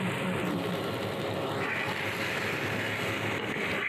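Potato and vegetable pieces sizzling in oil in a frying pan while a metal spatula stirs and scrapes them against the pan, with a few sharper scrapes near the end.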